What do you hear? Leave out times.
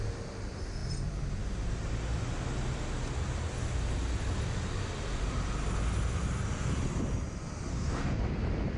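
Car driving slowly through city streets: a steady low rumble of road and engine noise, with wind on the microphone.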